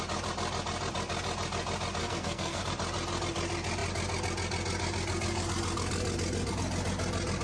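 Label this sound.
loader engine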